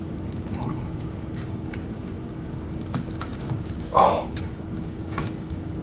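Small scattered clicks and taps of a JoyToy Nemesis Dreadknight action figure's plastic and metal parts being handled as a pilot figure is pressed into its cockpit, with one louder sound about halfway through.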